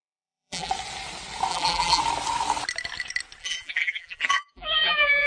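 A fizzy drink poured over ice in a tall glass, hissing, then stirred with the ice clinking against the glass, then one loud cat's meow about a second long, falling slightly in pitch near the end.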